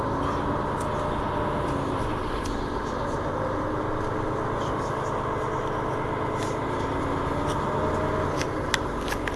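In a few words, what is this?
bus engine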